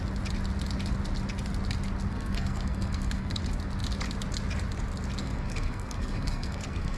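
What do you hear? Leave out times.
Steady rain falling on wet paving, with many separate drops ticking close by over a low rumble.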